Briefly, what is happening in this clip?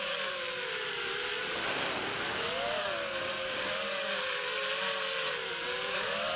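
A racing quadcopter's brushless motors and propellers (ZMR250 frame, 2204 2300KV motors, 5045 props) whine continuously, the pitch swinging up and down with every throttle change during acrobatic flying. The sound is picked up by the camera on board the drone.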